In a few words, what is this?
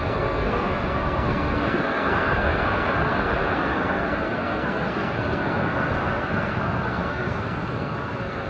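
jet engine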